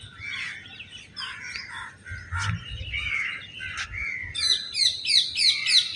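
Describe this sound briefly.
Many small birds chirping and calling outdoors.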